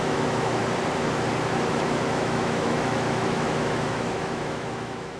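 Steady mechanical hum and hiss from an idling Okuma LB9 CNC slant-bed lathe, with a few low steady tones, fading away near the end.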